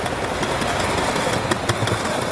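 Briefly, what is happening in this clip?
Skateboard wheels rolling on a paved sidewalk during a long manual.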